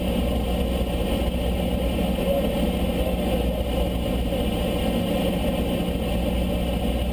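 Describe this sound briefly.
Single-engine piston aircraft's engine and propeller droning steadily inside the cabin of a high-wing light plane in flight.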